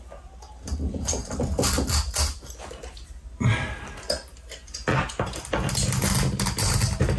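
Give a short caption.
Hand work on a carpet edge at the baseboard, with carpet and hand tools scraping, rustling and tapping as the carpet is tucked and trimmed. The sounds are irregular.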